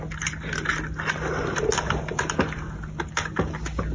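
Cats foraging treats from a plastic puzzle feeder: faint, irregular light clicks and taps of treats and paws against the plastic.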